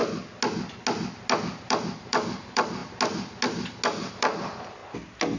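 Claw hammer driving nails through a metal hurricane clip into a wooden rafter: steady, sharp blows a bit more than two a second, pausing for about a second near four and a half seconds in before starting again.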